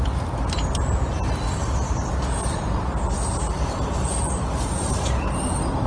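Small birds chirping now and then over a low steady background rumble, with a few faint clicks from a wrench being worked on a gear puller on a compressor pulley.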